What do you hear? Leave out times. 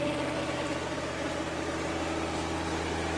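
John Deere 1025R compact tractor's three-cylinder diesel running steadily under load while it drives a Nova Tractor BCRL135 offset flail mower cutting tall grass.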